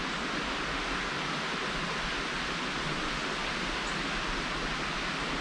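A steady, even hiss of outdoor background noise, with no distinct events.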